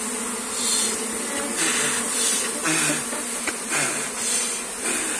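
Honey bees buzzing steadily in a mass around their exposed comb, with several brief rustles and crackles as honeycomb is pulled out by hand.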